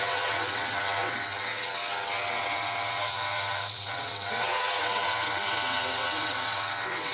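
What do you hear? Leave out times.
Corded electric hair clippers with a comb guard buzzing steadily.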